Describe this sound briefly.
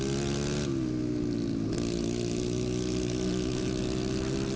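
Racing go-kart engine at high revs, heard from on board. Its pitch dips each time the kart slows for a corner and climbs again as it accelerates down the straights.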